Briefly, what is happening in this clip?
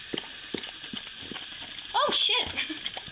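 A mother dog licking her newborn puppy clean after birth: a run of small wet licking and smacking sounds.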